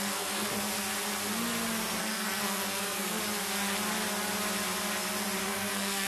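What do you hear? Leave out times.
Hexcopter's electric motors and propellers humming steadily over a high hiss of rushing air, heard from the craft itself.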